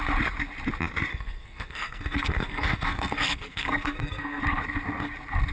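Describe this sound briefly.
Irregular knocks and rustling from footsteps through long grass and handling of a body-worn action camera.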